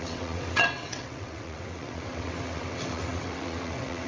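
A single sharp metallic clink of stainless steel kitchenware, ringing briefly, about half a second in, with a few lighter taps around it over a steady background hum.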